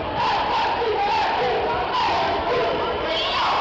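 A large squad of cheerleaders shouting a chant together in short, loud, repeated phrases, over a crowd of spectators.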